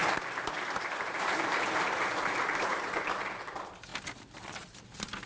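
Audience applauding, dying away about three and a half seconds in to a few scattered claps.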